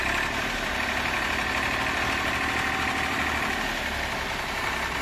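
Massey Ferguson 241 DI tractor's three-cylinder diesel engine running steadily at low revs as the tractor moves slowly forward.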